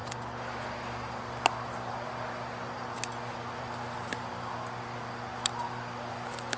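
Scissors snipping dandelion flower heads: about seven short, sharp snips at irregular intervals, the loudest about one and a half seconds in, over a faint steady hum.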